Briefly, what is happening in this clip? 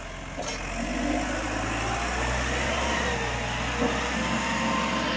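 Fermec 860 backhoe loader's turbo diesel engine running under varying load as the machine drives and works its loaded front bucket.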